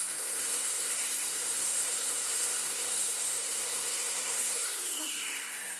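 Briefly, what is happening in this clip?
Miele C3 canister vacuum cleaner motor running with a steady whine and a strange noise.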